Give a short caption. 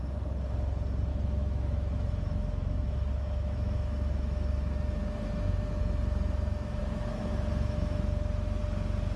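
Diesel engine of a Caterpillar CB634D double-drum vibratory roller running steadily as the roller drives on gravel.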